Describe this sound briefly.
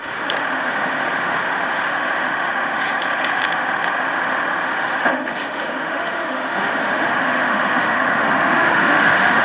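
New Holland 8560 tractor's six-cylinder diesel engine running under load while pulling a reversible plough.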